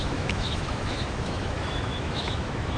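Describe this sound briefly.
Steady outdoor ambience by a lake, with a few faint, short high chirps scattered through it.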